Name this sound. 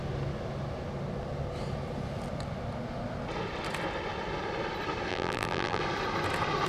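motorboat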